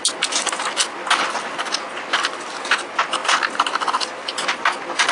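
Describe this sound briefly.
Small screwdriver unscrewing the screws of a circuit board in a plastic keyboard case: a run of irregular sharp clicks and ticks, a few of them louder.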